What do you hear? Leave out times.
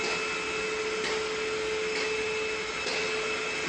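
A steady mechanical hum, with a tone that fades in and out and a few faint clicks and knocks scattered through it.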